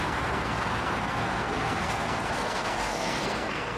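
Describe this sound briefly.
Hyundai tracked excavator's diesel engine running steadily while it works a demolition grab on the brickwork.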